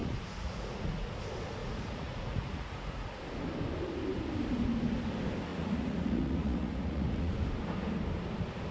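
Thunderstorm wind and heavy rain, with gusts buffeting the microphone in a continuous rush of noise that grows a little louder about three seconds in.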